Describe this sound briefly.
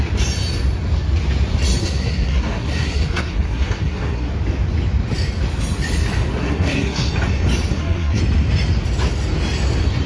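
Freight cars rolling past at steady speed: a continuous low rumble of steel wheels on rail, with scattered clicks and clanks. Brief high-pitched wheel squeals come and go a few times as the wheels work through the curve.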